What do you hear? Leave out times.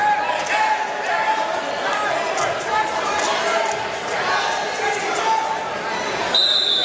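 Spectators and coaches shouting over one another in a gym during a wrestling bout, with scattered thuds and knocks.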